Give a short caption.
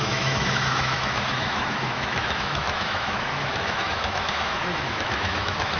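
HO-scale model trains running past at track level: a steady rolling rumble of metal wheels on the rails.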